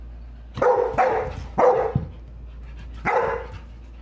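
Young dog barking at a cat: three barks in quick succession about a second in, then one more near the end.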